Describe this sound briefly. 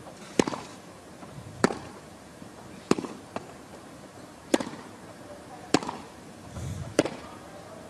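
Tennis ball struck back and forth in a long rally.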